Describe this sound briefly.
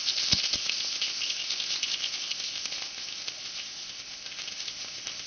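Chopped onion sizzling in hot oil in a frying pan. The sizzle is loudest just after the onion goes in and slowly dies down.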